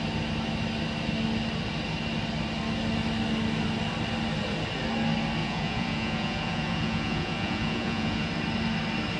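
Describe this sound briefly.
Engine of the crane holding the pump column, running steadily with a constant droning hum.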